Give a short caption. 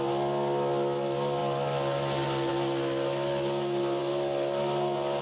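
Pro Stock 4x4 pulling trucks' engines running at high rpm under full throttle as they drag the weight-transfer sled. The engine pitch climbs slowly.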